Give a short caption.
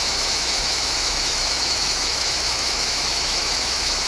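Steady high-pitched insect chorus of trilling crickets or similar insects, with a few short chirps now and then.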